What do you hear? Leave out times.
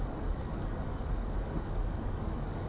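Steady road noise inside a car's cabin while driving on a snow-covered street: engine and tyres making a low, even rumble.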